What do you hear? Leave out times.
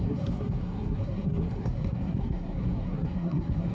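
A car engine idling, heard from inside the cabin as a steady low rumble.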